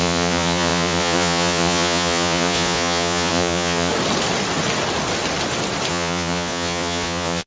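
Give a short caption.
Steady rain falling, an even continuous patter.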